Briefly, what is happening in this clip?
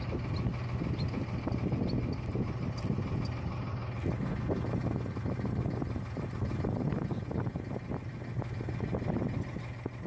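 A boat's engine running steadily with a low hum, with gusty wind buffeting the microphone.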